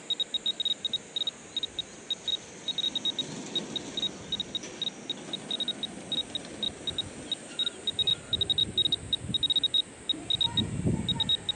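Iwatsu SV-2000 radiation dose monitor beeping in short, high pips at irregular random intervals, several a second. Each pip marks detected gamma radiation, here at a reading of about 0.26 microsieverts per hour. A steady high hiss runs behind, and some low rustling comes in about seven and a half seconds in.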